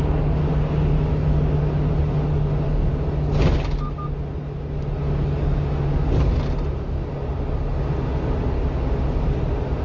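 Steady cab noise of a 1-ton box truck cruising at highway speed: a continuous low engine hum over road and tyre rumble. A short loud whoosh comes about three seconds in and a fainter one about six seconds in.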